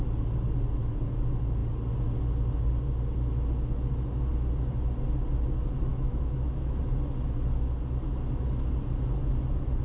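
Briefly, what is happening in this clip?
Road noise of a car driving: a steady low rumble.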